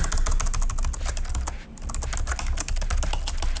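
Computer keyboard keys being typed in quick succession, with a brief pause about two seconds in.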